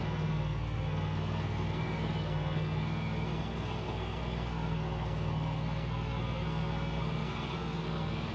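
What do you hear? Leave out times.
Megalodon monster truck's engine running steadily at an even, low pitch, heard from inside the cab.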